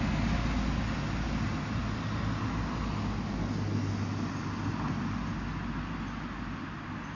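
Yutong low-floor city bus driving away, its engine hum low and steady and slowly fading as it pulls off, over general road traffic noise.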